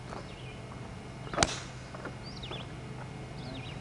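A golf club strikes the ball off the tee with one sharp crack about one and a half seconds in. Birds chirp a few times afterwards over a steady hiss.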